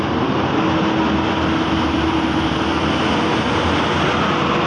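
Mercedes-Benz tour coach driving past and away, its engine drone and tyre noise mixed with steady road traffic.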